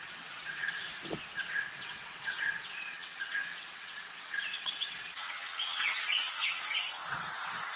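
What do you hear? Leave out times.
Outdoor wildlife ambience.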